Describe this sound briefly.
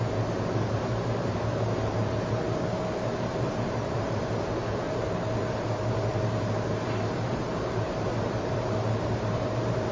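Steady room noise: an even hiss with a low hum and a faint constant mid-pitched tone, unchanging throughout.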